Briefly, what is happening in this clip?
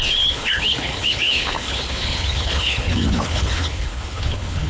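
Lion cubs grunting and growling as they tussle and scramble up a tree trunk, over continuous small bird chirps and a low steady rumble.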